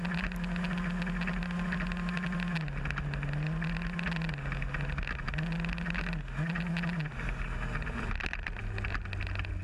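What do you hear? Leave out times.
VéloSolex moped's small single-cylinder two-stroke engine running at steady high revs, heard from the handlebars.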